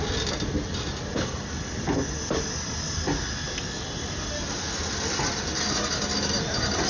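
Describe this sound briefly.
Indian Railways passenger coaches of a departing express train rolling past.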